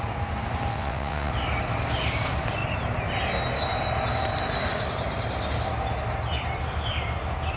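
Outdoor ambience: short bird chirps come every second or so over a steady low rumble, with a few faint clicks.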